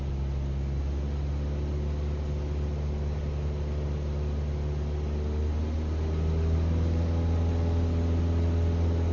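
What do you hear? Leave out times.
Propeller plane's engine running steadily in flight.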